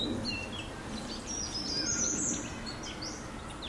Soundscapes > Nature
20250312 Collserola Cadernera Wind Quiet
Wind, Quiet, Cadernera, Collserola